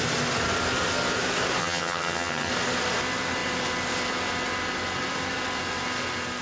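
Tractor and Dücker side-arm flail mower running, the mower's rotor cutting long roadside grass: a steady mechanical drone with a few held tones, fading slowly.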